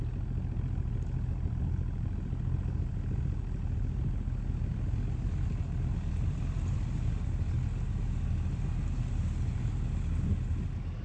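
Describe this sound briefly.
Boat motor running steadily.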